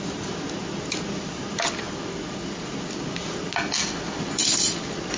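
About five short, light clicks and clinks of small metal parts and a pin tray being handled. The loudest comes near the end.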